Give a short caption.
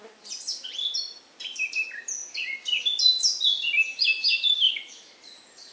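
Songbirds singing: three long bouts of rapid, high-pitched notes that each sweep downward, with short pauses between the bouts.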